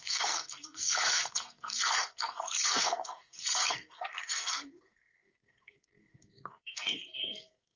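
Hands scooping and flinging water and mud in a shallow muddy puddle, a regular splash a little more than once a second, stopping about four and a half seconds in; fainter, scattered wet splashes follow near the end.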